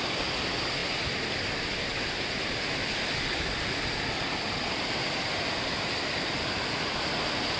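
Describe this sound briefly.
Mountain creek cascading over boulders: a steady rush of falling water.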